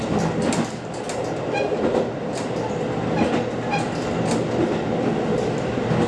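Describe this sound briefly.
Diesel railcar running on single track, heard from inside the driver's cab: a steady engine drone under the clickety-clack of the wheels passing over rail joints, with scattered clicks throughout.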